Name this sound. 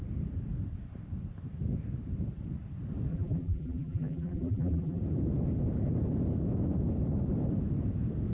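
wind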